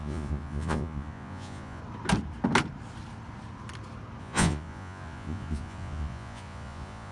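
Four sharp knocks over a steady low rumble: one about a second in, two close together a little past two seconds, and one near five seconds.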